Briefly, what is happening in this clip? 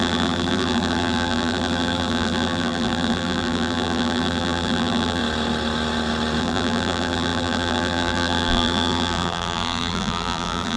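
Small electric motor of a 1990 Hallmark Children's Express light-and-motion ornament whirring steadily as it drives the toy train around inside the globe.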